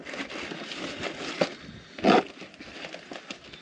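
Rustling and small clatters of gear being handled by hand, with one louder knock a little over two seconds in.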